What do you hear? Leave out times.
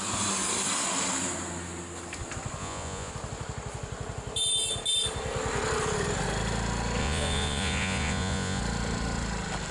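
Road traffic passing close.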